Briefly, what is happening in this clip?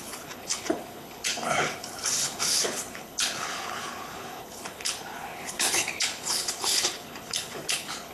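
Eating sounds: a wooden spoon clicking and scraping against a stainless steel stew pot and a small plate, with scattered knocks.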